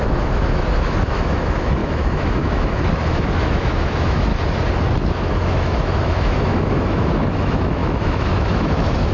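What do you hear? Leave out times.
Motorcycle engine running at a steady cruise, buried in a continuous rush of wind on the helmet microphone.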